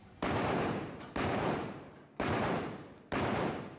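Shotgun fired four times in quick succession, about one shot a second. Each shot rings out and fades away before the next.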